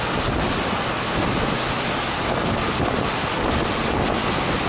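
Steady rush of a fast boat's wake churning behind the stern, with wind buffeting the microphone in repeated gusts.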